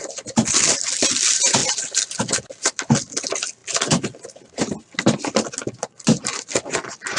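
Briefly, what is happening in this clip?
Bowman's Best cardboard card box torn open by hand, and its wrapped trading-card packs rustling and crinkling as they are pulled out and laid down: a string of sharp clicks and crackles.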